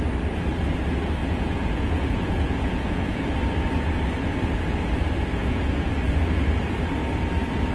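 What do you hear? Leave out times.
Running sound inside a Hankyu 6300 series train car: a steady, deep rumble from the wheels and running gear on the track.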